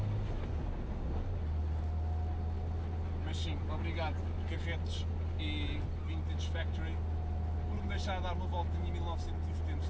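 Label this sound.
car engine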